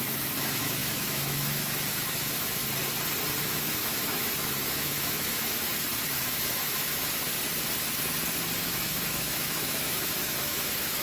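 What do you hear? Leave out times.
Engine-driven dry coffee huller with a blower fan running steadily: a dense, even mechanical din with a low hum underneath.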